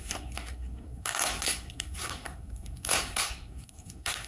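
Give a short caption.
Slime being pressed, squeezed and kneaded by hand.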